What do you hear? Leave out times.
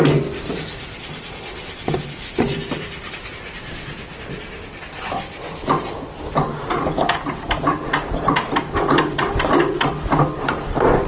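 Stainless steel threaded insert being turned by hand into a maple guitar neck on a drill press: a few knocks.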